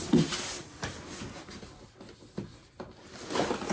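Small cardboard boxes and yarn being handled and set down on a tabletop: two sharp knocks at the start, then rustling and light knocks, with a denser run of bumps near the end.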